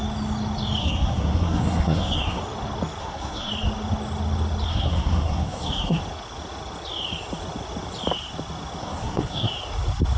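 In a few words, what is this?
bird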